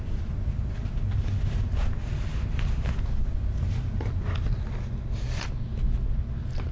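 A steady low rumble, with scattered light clicks and rustles of hands handling a small object.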